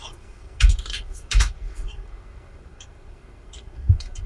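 Computer mouse and keyboard clicks: sharper clicks about a second in, at a second and a half and near the end, with lighter ticks between.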